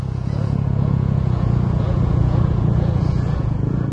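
Motocross bike engine running with a low, steady drone as the bike moves away over the finish-line jump.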